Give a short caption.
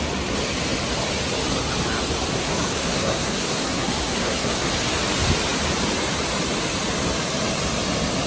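Dambri Waterfall, a tall waterfall, pouring steadily into its plunge pool: a dense, even rush of falling water.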